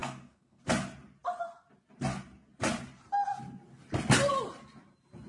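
Upright exercise bike knocking against the floor in a rough rhythm, about seven thumps, as it is pedalled hard standing up and rocks on its base. Short yelps come with some of the knocks, and the loudest thump with a falling yelp comes near the end as the bike tips.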